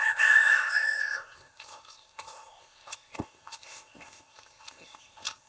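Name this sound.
rooster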